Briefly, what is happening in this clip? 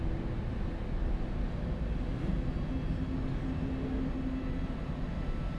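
Room air conditioner running: a steady low rumble with a faint hum.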